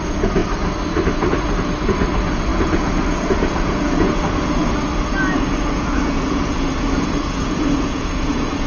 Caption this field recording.
sitting on a small hill in the back of the Mediapark buildings, listening to trains and their echos reflecting from the walls. besieds that, warm summer evening ambience. (Sony PCM D50, DPA4060)